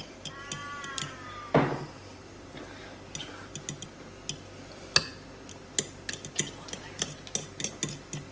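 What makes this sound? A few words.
fork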